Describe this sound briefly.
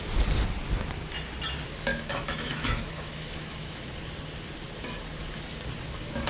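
Ragi onion pakoda deep-frying in a kadai of hot oil, a steady sizzle and bubbling. A metal slotted ladle stirs the fritters, clinking and scraping against the pan several times.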